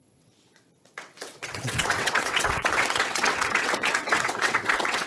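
Audience applauding: many people clapping, starting about a second in after a brief lull and keeping up steadily.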